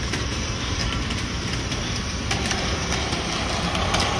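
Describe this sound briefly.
Electric model train running on its track: a steady running rumble with many small clicks from the wheels on the rails.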